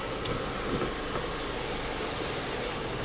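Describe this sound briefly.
Audi A4 sunroof rotary switch clicking through its detents.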